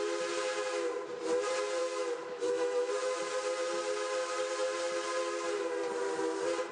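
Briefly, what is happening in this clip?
Steam locomotive No. 4's chime whistle, several notes sounding at once, blown in two long blasts, a short one and a final long one: the grade-crossing signal. Underneath, the steady rumble and clatter of the coach wheels on the rails.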